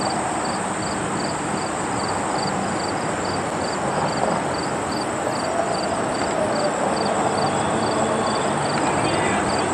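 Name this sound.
ambience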